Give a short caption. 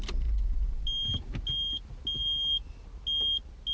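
Car engine idling steadily, heard from inside the cabin.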